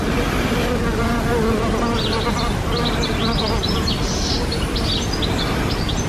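A flying insect buzzing with a wavering hum for the first couple of seconds, then quick high chirps repeating through the rest, over faint steady garden background.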